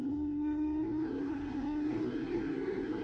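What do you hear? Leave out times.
Honda CBR600 inline-four engine at high revs under hard acceleration.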